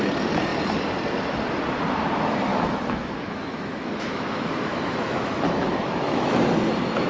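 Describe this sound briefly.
Street traffic.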